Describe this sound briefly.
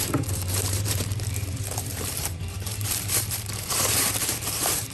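Packaging crinkling and rustling as the nail gun's box is unpacked by hand.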